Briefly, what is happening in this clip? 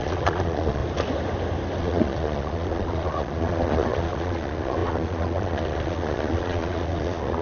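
Steady wash of sea and wind at a shoreline, with a few short, light clicks of fishing tackle being handled: a spinning rod and reel being rigged with a lure.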